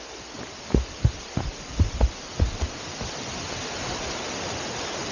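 Rushing water of a small waterfall, a steady hiss that swells as it gets closer, with a few low thumps in the first half.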